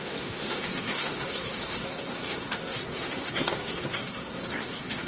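Leftover fat sizzling and crackling in a hot, empty frying pan just off the heat after searing a steak, a steady hiss with faint pops that slowly dies down.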